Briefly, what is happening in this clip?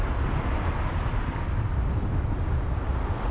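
Steady wind rush and road noise on a bicycle-mounted camera while riding, with passing traffic.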